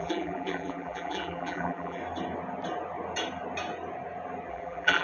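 Steel spatula scraping and tapping in a metal kadai as macaroni is stirred, with light clinks of a steel plate being handled. About five seconds in there is a sharp metallic clank as the steel plate is set down on the counter, then a lighter clink just after. A steady faint hum runs underneath.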